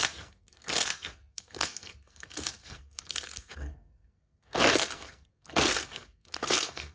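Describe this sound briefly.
Slime being squeezed and pressed by hand.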